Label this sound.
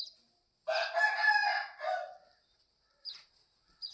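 rooster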